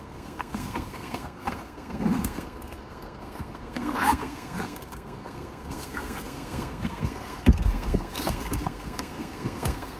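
Clothing rustling and a zipper being drawn as she adjusts her jacket, with a single dull thump about two-thirds of the way through.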